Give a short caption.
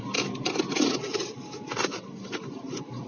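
Utility knife and hands working at a taped cardboard parcel: a handful of short, irregular scratches and taps as the blade picks at the packing tape.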